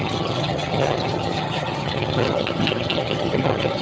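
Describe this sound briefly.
Water running steadily, with a low steady hum underneath and a few light clicks scattered through.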